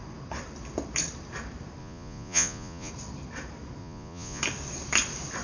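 A child chewing a bite of a large raw apple close to the microphone: a few sharp, crisp crunches spaced a second or more apart, the loudest about one and two and a half seconds in.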